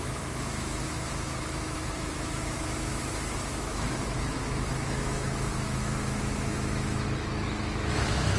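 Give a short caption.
Heavy vehicle engine running steadily with a constant low hum, amid road-traffic noise.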